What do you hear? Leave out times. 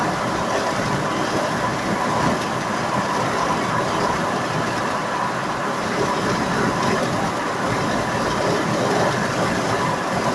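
Road noise heard inside a car cabin at motorway speed: a steady rumble of tyres and wind.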